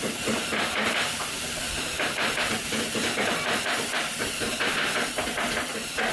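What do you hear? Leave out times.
Compressed-air spray gun hissing as it atomises brown wood polish, with small rises and dips in level.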